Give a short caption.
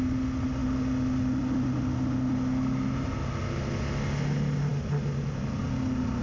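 Motorcycle engine running under way on a climb, its pitch rising and falling with the throttle and gear changes.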